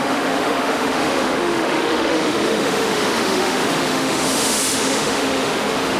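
A pack of NASCAR Busch Series V8 stock cars racing at full throttle, their engines blending into one steady, loud drone whose pitch drifts slightly. A brief rush of higher noise swells about three quarters of the way through.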